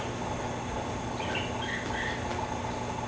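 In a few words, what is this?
kitten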